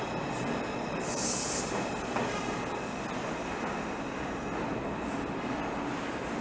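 An R142 subway train running slowly along the rails in the underground station, with a steady low rumble of wheels on track. A short hiss comes about a second in.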